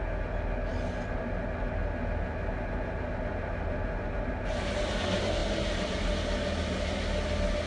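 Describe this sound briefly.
Foley Belsaw circular sawmill with a 52-inch blade, driven off a Ford 4000 diesel tractor, running steadily.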